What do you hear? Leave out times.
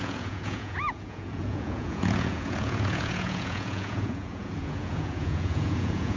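Motorcycles running and revving as they circle the vertical wooden wall of a wall-of-death drum. Loud.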